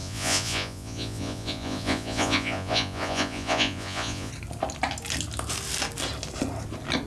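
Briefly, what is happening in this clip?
Close-miked eating of a large choux cream puff: bites into the crisp pastry shell and soft, wet chewing of the cream filling.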